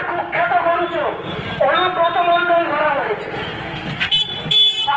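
A man's voice shouting political slogans in two long, drawn-out phrases, amplified and sounding thin through a loudspeaker. A short vehicle horn toot comes near the end.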